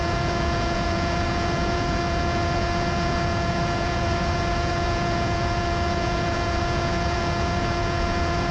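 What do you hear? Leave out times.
Steady whining hum at one fixed pitch with a ladder of overtones, unchanging throughout.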